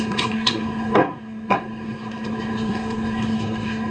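A few short hissing puffs from a pump oil mister sprayed onto a salmon fillet. A sharp knock follows about a second in, with a lighter knock just after, as the sprayer is set down on the counter. A steady low hum runs underneath.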